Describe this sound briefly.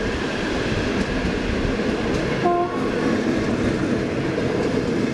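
Passenger train hauled by an HXD3C electric locomotive passing close by, with a steady rumble and clatter of coach wheels on the rails. A one-note train horn sounds several times over it.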